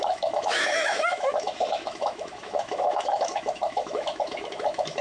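Air blown through drinking straws into cups of water: a continuous run of rapid bubbling that never breaks, the steady airflow that circular-breathing practice aims for. A brief breathy hiss comes about half a second in.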